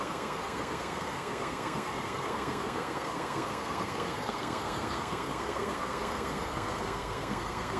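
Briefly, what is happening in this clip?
A small stream rushing over a low concrete weir.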